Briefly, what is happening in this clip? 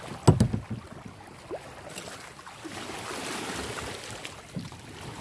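Lake water splashing and lapping around a plastic kayak, with wind on the microphone.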